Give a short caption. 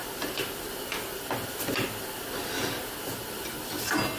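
Wooden pieces and the rip fence being set down, knocked and slid on a stopped table saw's metal top: scattered sharp knocks and clatter.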